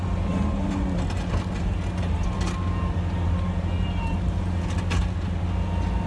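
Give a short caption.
Snowplow truck's engine running steadily under load while plowing, heard from inside the cab as a deep, even drone, with a few faint knocks.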